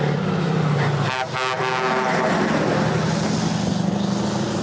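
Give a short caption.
Classic Scania V8 diesel trucks running, with air horns tooting on and off over the engine noise.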